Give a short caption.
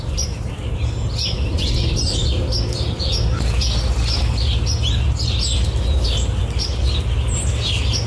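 Small birds chirping and twittering continuously in a dense chorus.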